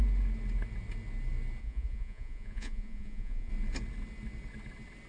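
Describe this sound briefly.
Piper Navajo piston engine idling.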